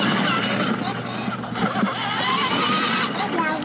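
Small electric motor and gears of a battery-powered toy ride-on quad whining faintly as it rolls along a concrete sidewalk, its plastic wheels running on the pavement.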